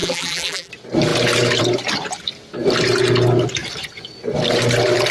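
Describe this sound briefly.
Electrolux LAC 12 top-loading washing machine agitating a wash load in its normal agitation stage.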